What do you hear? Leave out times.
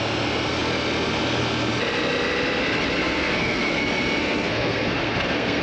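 Motorcycle ridden at speed off-road.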